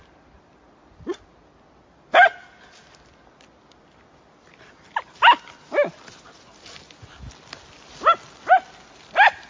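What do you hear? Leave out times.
A Finnish spitz barking: about a dozen short, sharp single barks, irregularly spaced, some coming in quick pairs.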